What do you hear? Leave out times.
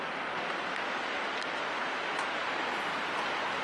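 Passenger train rolling slowly away over station points: a steady rushing noise.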